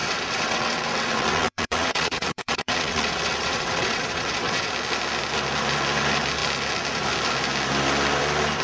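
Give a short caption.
Race cars' engines running at speed on a short oval, several cars at once, with engine pitch rising and falling as they rev and sweep past. The sound cuts out briefly a few times.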